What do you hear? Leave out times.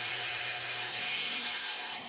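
CNC mill spindle and ShearHog face mill cutting across an aluminium plate.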